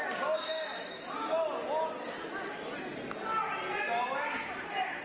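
People yelling encouragement in a large echoing gym hall, voices rising and overlapping, loudest in the first second and again past the middle.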